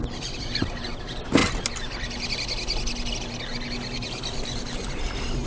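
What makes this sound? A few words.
fishing reel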